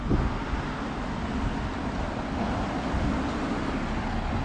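Road traffic driving past close by: a car and then a van going round a bend, engine and tyre noise, with wind on the microphone.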